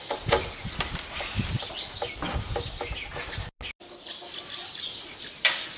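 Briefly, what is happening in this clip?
Scattered light clicks and knocks as hands handle the sheet-metal case of a small inverter stick welder, with birds chirping in the background.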